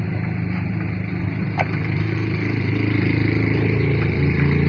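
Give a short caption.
A motor engine runs steadily with a low hum and grows louder throughout, like a vehicle drawing near.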